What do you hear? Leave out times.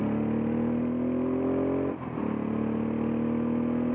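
Bajaj Pulsar F250's single-cylinder engine pulling hard through the gears.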